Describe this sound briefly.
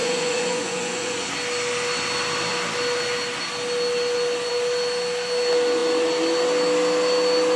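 Bissell PowerForce Helix upright vacuum cleaner switched on and running with a steady motor whine.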